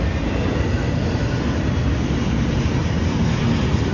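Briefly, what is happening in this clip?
CSX double-stack intermodal freight train rolling past: a steady, loud noise of steel wheels running on the rails as the loaded container well cars go by.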